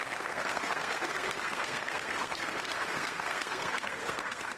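Studio audience applauding: dense, steady clapping that begins to fade near the end.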